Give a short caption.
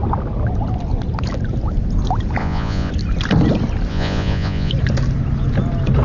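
Kayak paddling on calm water: paddle blades dipping and dripping, over a steady low rumble.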